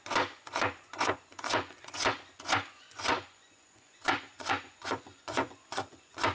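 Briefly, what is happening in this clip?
Large knife chopping onion on a wooden cutting board.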